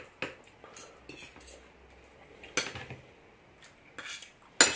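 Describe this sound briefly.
Knives and forks clinking and scraping on ceramic dinner plates as two people cut and eat their food, in irregular sharp clicks.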